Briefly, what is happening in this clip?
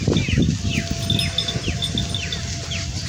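Nili Ravi buffalo walking on dry dirt as it is led, with a few soft hoof thuds over a low rumble.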